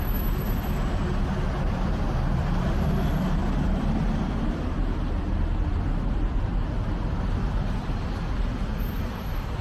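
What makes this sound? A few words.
traffic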